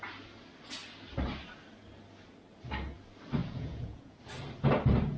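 A cupboard door being opened and shut, heard as a few separate dull knocks, the loudest pair close together a little after four and a half seconds in.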